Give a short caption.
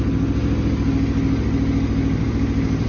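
Aprilia RSV4 1100 Factory's V4 engine idling steadily just after being started, still on its stock exhaust.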